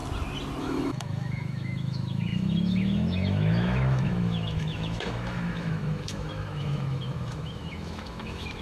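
Outdoor ambience with birds chirping and a low rumble that swells and fades through the middle. A sharp click comes about four and a half seconds in.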